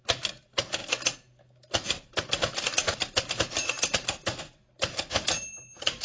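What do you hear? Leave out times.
1925 AEG Mignon 4 index typewriter being typed fast: a rapid stream of mechanical clacks as the impression key is pulled and released for each character and the type cylinder strikes.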